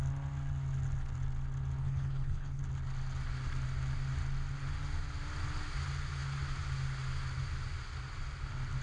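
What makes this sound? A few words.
car engine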